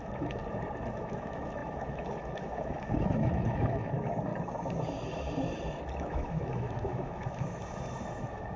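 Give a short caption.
Underwater sound of a scuba diver breathing through a regulator.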